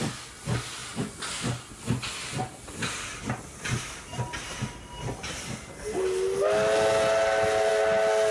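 Steam locomotive 3642, a NSW 36 class 4-6-0, moving slowly with rhythmic exhaust beats, about two a second. About six seconds in, its chime whistle sounds a long blast of several tones that slides up slightly as it opens, then a short toot near the end.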